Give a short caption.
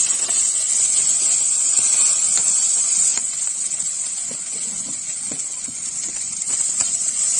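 Sliced onions and panch phoron frying in hot oil in a wok.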